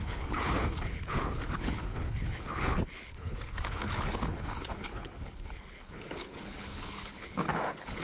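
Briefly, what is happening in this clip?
Electric mountain bike riding fast down a dirt trail: tyres rolling over dirt and leaves, and the bike rattling and knocking over bumps, with a steady low rush of wind on the microphone.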